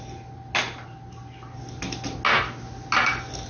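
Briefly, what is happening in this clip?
Metal kitchen utensils clinking and scraping against a stainless steel mixing bowl while meringue is folded.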